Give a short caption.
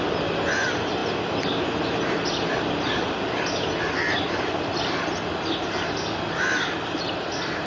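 Crows cawing several times over the steady rumble of a passing passenger train's coaches, which slowly fades.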